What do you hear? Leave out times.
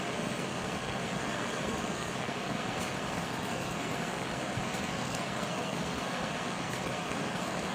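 Heat gun running steadily, its fan blowing hot air to shrink clear plastic wrap around ball-shaped bath products.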